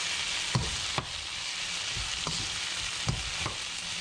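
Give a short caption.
Stir-fry of beef, peppers, carrots and ramen noodles sizzling steadily in a hot wok, with frequent short knocks and scrapes of a metal utensil against the pan as it is stirred and tossed.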